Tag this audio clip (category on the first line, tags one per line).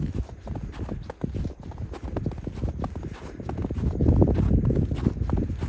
Soundscapes > Nature
footstep
breath
walking
snow
step
footsteps